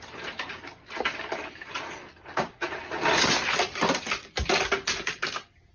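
Plastic toy army men clattering and rattling as a hand rummages among them, a run of clicks and rustles that grows louder midway and stops suddenly about five and a half seconds in.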